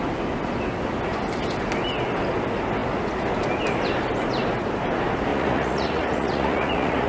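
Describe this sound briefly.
Steady rushing water in a sea otter pool, with scattered short, high, falling chirps and a few faint clicks.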